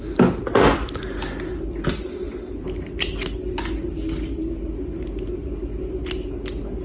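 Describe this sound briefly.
Scattered metallic clicks and clinks of a hand tool and small steel parts, heard while a screw is tightened on a model nitro engine's clutch.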